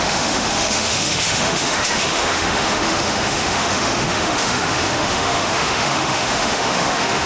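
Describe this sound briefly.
Big Thunder Mountain Railroad mine-train roller coaster rattling and rumbling steadily along its track, heard from a seat on board.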